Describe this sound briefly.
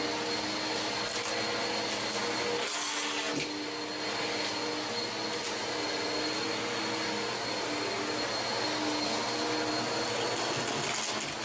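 Bissell CleanView upright bagless vacuum running steadily over carpet, with scattered bits of debris crackling and rattling up into its clear dust bin.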